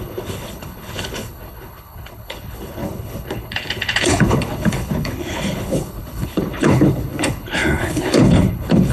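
A Dodge Challenger Hellcat's plastic air box being worked down into the engine bay by hand: irregular plastic knocks, clunks and scrapes as it is pushed and shifted into place, the sharpest knocks about three and a half seconds in and near the end.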